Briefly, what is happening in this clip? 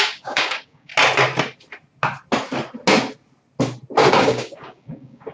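Handling noise from a tin of hockey cards being picked up and unwrapped.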